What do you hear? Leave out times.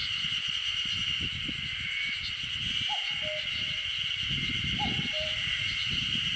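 A chorus of Ezo-haruzemi spring cicadas (Terpnosia nigricosta) drones high and steady throughout.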